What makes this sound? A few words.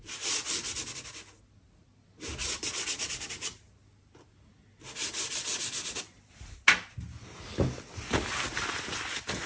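pastel on paper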